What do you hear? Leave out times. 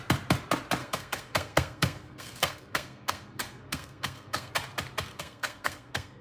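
Hand-held manual can opener cranked around a small metal can.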